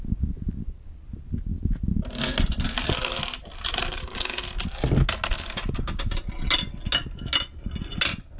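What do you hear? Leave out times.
Plastic dominoes toppling in a chain. There are two long runs of fast rattling, with a string of separate sharp clicks between them as the dominoes fall one by one.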